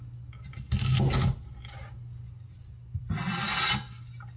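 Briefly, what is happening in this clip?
Chef's knife slicing through green bell pepper on a wooden cutting board in slow, single cuts, each stroke ending on the board.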